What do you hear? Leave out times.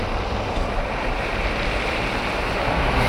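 Steady road noise inside a moving car's cabin: tyres on the road surface, wind rushing past, and a low engine rumble.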